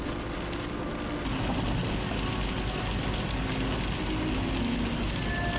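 Car road noise heard from inside a moving car on a wet highway: a steady low rumble with tyres hissing on the wet road. It gets louder about a second in.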